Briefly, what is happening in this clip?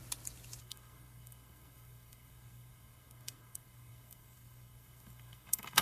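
Small sharp plastic clicks and rattles from fingers handling a clear plastic action wobbler and its backing.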